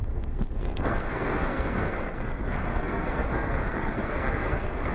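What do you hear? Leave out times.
Loud rushing wind over a wing-mounted onboard camera's microphone as a Bird of Time sailplane flies, swelling louder in two long stretches.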